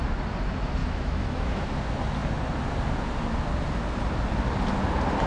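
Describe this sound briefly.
Steady road traffic.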